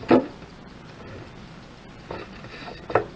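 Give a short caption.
Handling noise from a camera being moved and set down.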